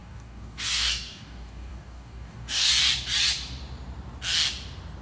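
Eurasian magpie giving four harsh, rasping calls: one, then a close pair about two seconds later, then one more.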